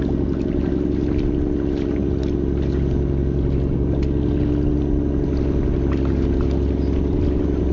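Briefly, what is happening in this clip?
A boat's engine running steadily at a constant speed, with scattered faint clicks over it.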